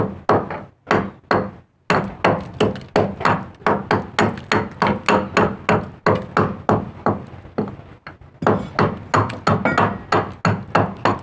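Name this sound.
hammer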